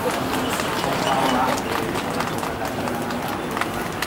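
Indistinct voices of people talking, with scattered sharp clicks and taps throughout.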